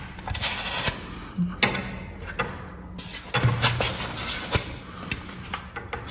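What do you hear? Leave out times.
Styrofoam packing insert rubbing and scraping in the hands as black plastic tweeter mounting rings are pushed out of it, with several sharp plastic clicks along the way.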